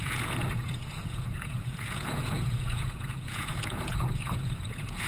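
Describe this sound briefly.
Racing kayaks paddled hard through choppy water.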